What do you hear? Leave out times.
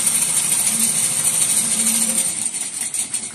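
Richpeace two-head perforation sewing machine running.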